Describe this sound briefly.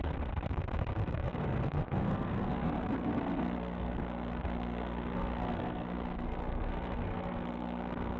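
Electric motors of a Beta85X FPV whoop drone in flight: a steady, layered motor hum whose pitch shifts and glides with throttle.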